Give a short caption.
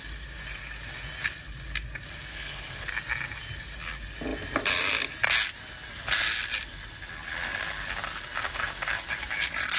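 Small battery-powered hobby paint mixer running in a small glass jar of paint, its spinning metal shaft rattling and scraping against the glass, with sharper clatters now and then.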